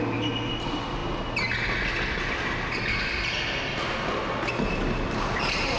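Badminton play in a large indoor hall: a steady background hum, short high squeaks from shoes on the court mats, and a sharp hit about four and a half seconds in.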